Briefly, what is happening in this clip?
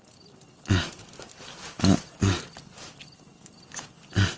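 A man's voice making short, low moans and grunts, about seven in all, spaced irregularly with quiet breathing gaps and faint small clicks between them.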